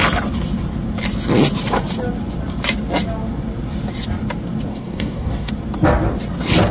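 Pages of a graphic novel being turned and handled by hand: faint, scattered paper swishes and soft taps at irregular intervals.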